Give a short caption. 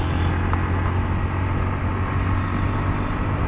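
Hero Hunk motorcycle's single-cylinder engine running steadily at cruising speed, with wind and road noise rushing past.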